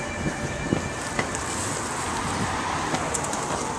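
Steady outdoor street noise: a general hum of traffic with low rumble on the microphone. A faint high steady tone sounds for about the first second and a half.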